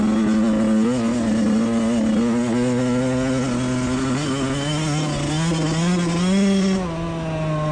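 Suzuki RM 85's single-cylinder two-stroke engine running under throttle on the move, its note climbing slightly before easing off about six and a half seconds in.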